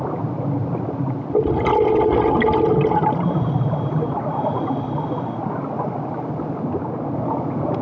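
Underwater sound of a scuba diver: a steady rush of water, with a burst of bubbling from the diver's exhaled regulator bubbles from about one and a half to three and a half seconds in.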